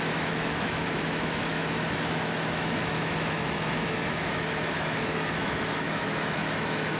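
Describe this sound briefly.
Ducati Multistrada V2S's V-twin engine running at a steady cruising pace on the move.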